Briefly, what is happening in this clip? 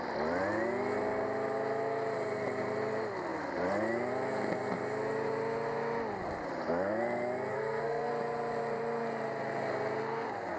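Stihl FS 55 brush cutter's two-stroke engine running at high speed as the cutting head works through tall grass.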